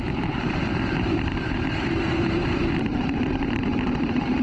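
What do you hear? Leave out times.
Dirt-track race car engine at racing speed, heard loud from inside the car.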